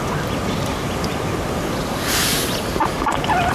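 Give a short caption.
Mallard hen and her just-hatched ducklings calling on the water: scattered short quacks and calls.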